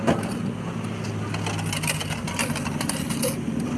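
Japanese drink vending machine paying out change from a 500-yen coin: small coins clinking down into the return slot, with a single click just after the start, over a steady low hum.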